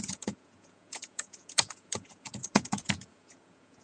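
Typing on a computer keyboard: key clicks in short, uneven runs.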